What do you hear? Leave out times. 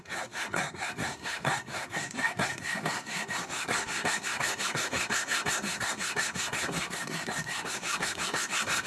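A restored 19th-century hacksaw cutting through a clamped strip of old wood with quick, even back-and-forth strokes.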